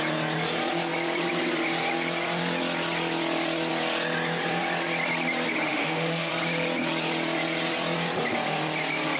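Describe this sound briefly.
Older two-door BMW 3 Series doing donuts: its engine held at high revs while the rear tyres spin and squeal on the tarmac, a steady mix of engine note and tyre noise.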